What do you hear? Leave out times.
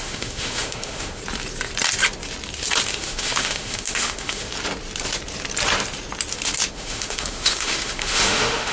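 Blocks of gym chalk, some dyed yellow, being crushed and squeezed in bare hands: irregular, medium-crunchy cracks and crackles as the blocks break, with softer crumbling of chunks and powder in between.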